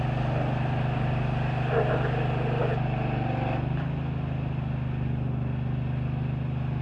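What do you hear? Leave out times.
An engine running steadily.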